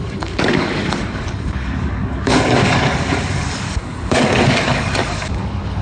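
Three sharp explosive bangs about two seconds apart, the middle one loudest, each followed by about a second of echo.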